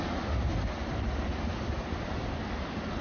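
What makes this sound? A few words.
ocean waves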